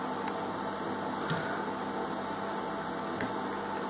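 Steady low background hum with a few faint small clicks, the loudest about three and a half seconds in, from wire leads being handled and pushed into a plastic solderless breadboard.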